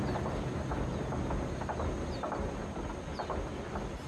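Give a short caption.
Jungle riverside ambience: scattered short bird chirps and calls over a steady high-pitched drone and low rumble.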